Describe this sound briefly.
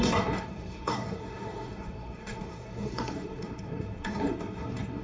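A long steel slotted ladle stirs rice in a large aluminium cooking pot, knocking against the metal now and then.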